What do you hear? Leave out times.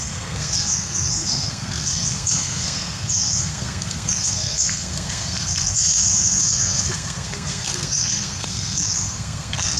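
Birds chirping in a rapid run of short, high-pitched notes.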